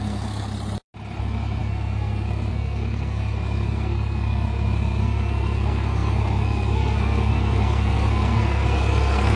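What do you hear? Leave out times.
Sonalika DI-47 tractor's diesel engine running steadily as it drives a Shaktiman rotavator through wet, flooded field soil.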